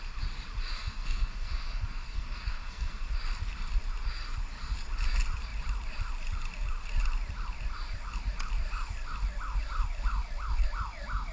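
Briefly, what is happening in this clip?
Wind buffeting the microphone of a moving bicycle.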